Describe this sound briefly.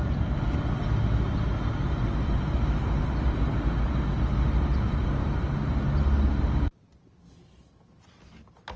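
Steady outdoor background noise with a low rumble, broken by two sharp clicks.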